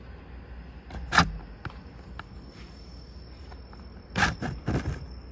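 A few short scuffling knocks, one about a second in and two close together near the end, as a Cranwell's horned frog lunges at and seizes its food in a clear container.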